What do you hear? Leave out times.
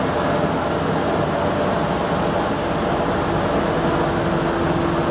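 CMS 1800 compact wheat flour mill running on its first test run after assembly: a loud, steady machine drone with an even hum through it.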